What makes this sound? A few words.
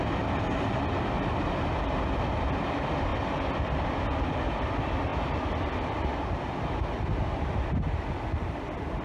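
train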